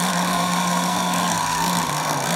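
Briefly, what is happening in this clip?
CMB .45 two-stroke glow (nitro) engine with tuned pipe in an RC outrigger racing boat. It runs at a steady high idle.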